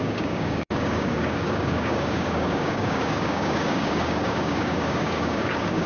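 Strong wind buffeting the microphone and sea water rushing and churning along the hull of a sailing yacht under motor sail, with a steady low engine drone underneath. The sound drops out for an instant about half a second in.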